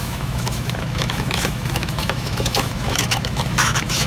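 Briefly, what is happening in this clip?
White paperboard box lid being folded and assembled by hand: scattered scrapes, rustles and light taps as the card flaps are bent, creased and pressed into place against the tabletop, over a steady low hum.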